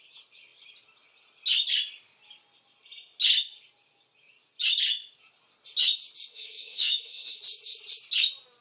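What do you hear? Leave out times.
Budgerigars chattering.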